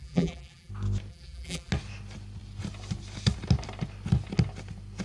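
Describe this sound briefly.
Hands working a lump of salt dough on a wooden tabletop: a scatter of soft knocks and taps.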